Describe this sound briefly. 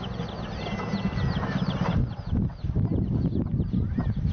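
Birds calling in quick, repeated short chirps over a steady low rumble.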